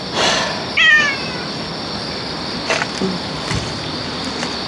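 A cat meows once, a short falling meow about a second in, over a steady chirring of crickets, with a few faint clicks later on.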